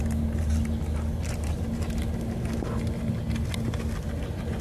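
Outdoor background: a steady low rumble with a faint constant hum, and light scattered rustles and ticks, a small sharp click a little under three seconds in.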